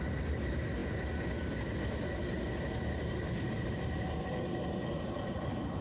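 Diesel engine of a GE U20C (Pakistan Railways GEU-20) diesel-electric locomotive running under load as it pulls slowly away: a steady, loud low rumble with a thin high whine over it.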